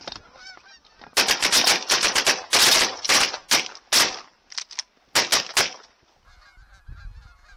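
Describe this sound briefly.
A flock of Canada geese honking and clucking as it circles in low over the decoys, in runs of short sharp calls.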